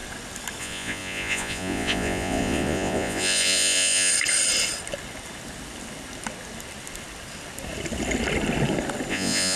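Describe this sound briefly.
Scuba diver breathing through a regulator.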